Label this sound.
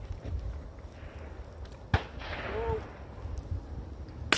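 shotgun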